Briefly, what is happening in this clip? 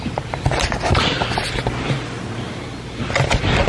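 Handling noise of a phone held close to the body while the person shifts in bed.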